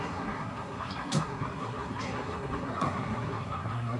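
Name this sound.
chicken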